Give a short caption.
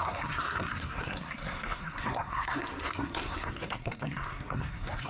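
Canoe paddles dipping and pulling through calm water, with small splashes, drips and light clicks.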